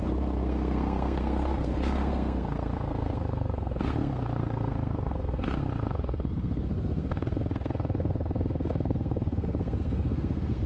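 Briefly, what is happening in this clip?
Yamaha Raptor 700R quad's single-cylinder four-stroke engine running under a varying throttle, its pitch rising and falling, with clattering and occasional sharp knocks from the machine over rough ground.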